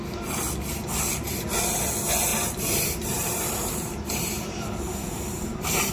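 Irregular rustling and rubbing noises in short bursts.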